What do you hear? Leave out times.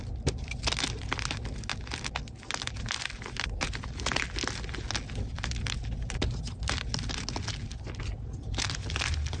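Hands crushing and crumbling blocks of soft white gym chalk: dry crunching with many short, sharp cracks as chunks break apart.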